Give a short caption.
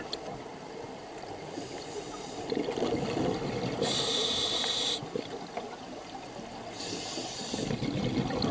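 Scuba diver breathing through a demand regulator underwater.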